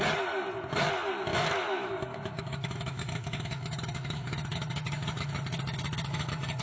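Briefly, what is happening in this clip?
Mercury 2.5-litre V6 two-stroke racing outboard idling with a steady drone.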